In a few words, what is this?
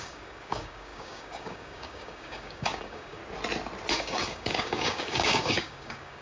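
plastic bag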